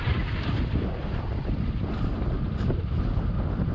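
Car driving over a rough dirt road: wind buffeting the microphone over a low, steady rumble of tyres and engine.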